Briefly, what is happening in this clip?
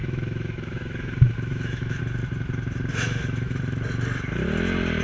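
Enduro motorcycle engine revving up and down again and again through the gears, with clattering and knocks.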